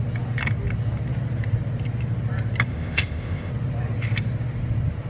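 Adjustable wrenches clicking and clinking against a steel jam nut and valve stem as the nut is tightened down, a handful of sharp metallic ticks with the loudest about halfway through. A steady low hum runs underneath.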